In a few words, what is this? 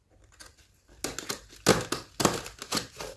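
packaging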